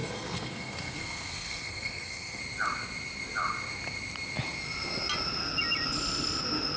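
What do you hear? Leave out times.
Rural outdoor ambience: a steady high-pitched insect drone.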